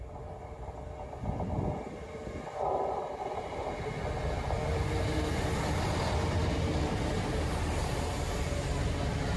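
A multiple-unit passenger train approaches and runs past close by, growing steadily louder as it passes. Its rumble and wheel noise on the rails fill the second half.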